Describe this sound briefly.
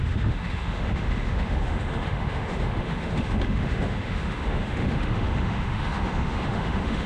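Ride noise from a bicycle rolling along a paved cycle path: a steady low rumble of wind on the microphone and tyre noise.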